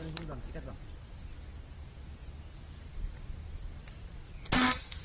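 Steady high-pitched insect chirring throughout; about 4.5 s in, one sharp crack of a PCP air rifle shot, the loudest sound, that hits the bird.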